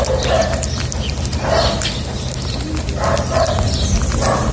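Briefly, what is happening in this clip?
Tabby cat eating wet cat food at close range: a steady, irregular run of wet chewing clicks and lip smacks. A low rumble sits underneath.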